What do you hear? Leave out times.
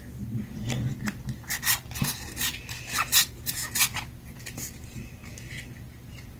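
Soft, faint handling of a stack of Pokémon trading cards.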